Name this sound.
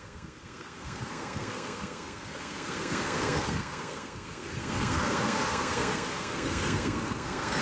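wind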